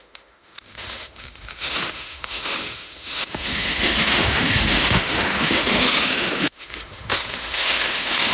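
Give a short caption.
Plastic crinkling and rustling as a printed snack packet is opened and its snack mix is poured into a clear plastic bag of puffed rice and stirred in by hand.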